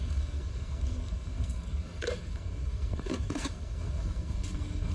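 Steady low rumble on the microphone, with three short sharp clicks: one near the middle and two close together about a second later.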